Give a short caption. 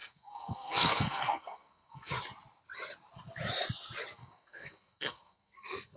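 Small electric RC cars being driven in short throttle bursts over loose dirt, the motors and spinning tyres making irregular rough bursts of noise with brief gaps between them.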